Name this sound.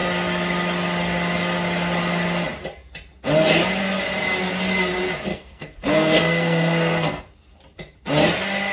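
blender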